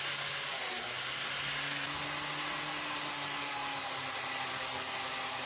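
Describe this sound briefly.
Electric angle grinder with a sanding disc grinding rust off a steel machete blade.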